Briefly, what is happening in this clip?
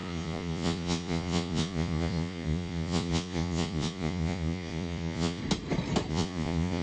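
Two coupled Class 707 Desiro City electric multiple units pulling out and passing close by: a steady rumble of wheels on rail, with rapid clicks and clacks as the wheels run over the points.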